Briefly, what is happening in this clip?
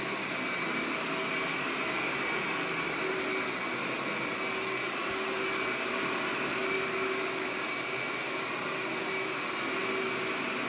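Workhorse upright vacuum cleaner running steadily while it is pushed over carpet: an even rush of suction with a constant motor hum and a higher whine over it.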